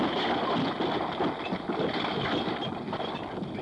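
Dense, steady noise of a volcanic eruption with many small crackles running through it.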